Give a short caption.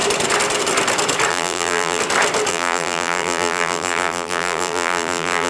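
Game-show prize wheel spinning, its pointer flapper ticking rapidly and evenly against the wheel's pegs.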